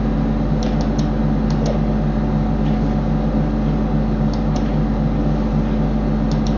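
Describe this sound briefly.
Computer mouse buttons clicking, about a dozen sharp clicks that come mostly in quick pairs and threes, over a steady low electrical hum.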